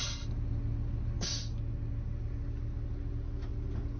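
Truck diesel engine idling steadily, heard from inside the cab, with two short hisses of air about a second apart near the start as the pneumatic push-pull control knobs for the vacuum truck's blower and hydraulic/water pump are worked.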